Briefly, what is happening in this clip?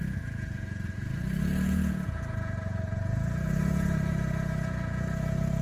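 Quad bike engine revving up and down under load with a steady whine over it, winching a stuck vehicle out of the mud.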